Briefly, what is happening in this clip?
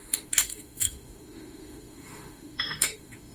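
Scattered light clicks and taps of small metal screws and pistol parts being handled as screws are tried in an optic mounting plate on a pistol slide.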